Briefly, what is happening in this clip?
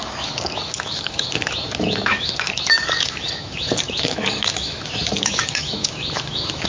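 Spoons clinking and scraping against small ceramic bowls as people eat, in many irregular sharp clicks. Birds chirp in the background.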